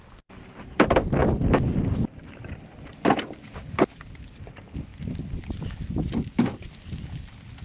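Split firewood pieces knocking against each other as they are set by hand into a pickup bed: several sharp, hollow clunks. About half a second in, wind rushes loudly over the microphone for a moment.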